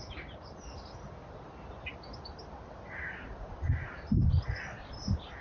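Garden birdsong: small birds chirping, and a crow cawing about four times in an even series from the middle on. A few low bumps come near the end, one of them loud.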